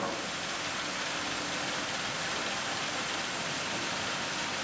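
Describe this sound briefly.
Ustunkarli UHM 140 H vertical log bandsaw sawing a log fed on its hydraulic log carriage.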